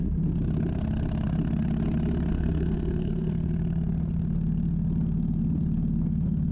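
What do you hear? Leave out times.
2005 Harley-Davidson Softail Springer Classic's Twin Cam 88B V-twin engine running steadily while riding.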